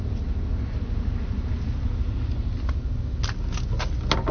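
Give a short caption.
Truck's diesel engine running steadily with a low rumble, under scattered sharp clicks and knocks.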